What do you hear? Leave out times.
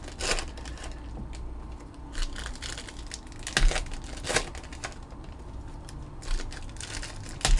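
Wrapping of sealed trading-card packs being torn open and crinkled by hand: a quiet run of short crackling rips and rustles, coming in clusters with brief pauses.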